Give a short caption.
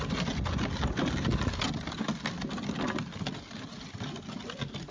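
Small wooden ram-drawn cart rolling along a dirt road, its solid wooden wheels and axle rattling and knocking continuously with a dense run of clicks.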